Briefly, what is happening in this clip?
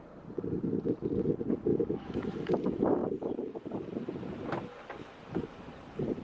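Wind rumbling on the microphone, broken by several sharp clunks and knocks.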